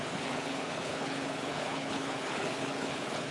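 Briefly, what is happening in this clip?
Towboat's engine running at a steady speed, a constant hum, over the continuous rush of its churning wake.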